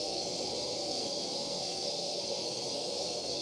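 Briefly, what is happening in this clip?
Steady hiss-like test noise played through a JBL ring-radiator tweeter.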